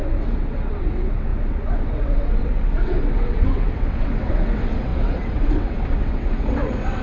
Huqiu Road, Shanghai - In the Street
walking in the Street, Binaural recording, Zoom H6+ Soundman OKM II